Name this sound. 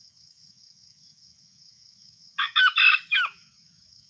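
rooster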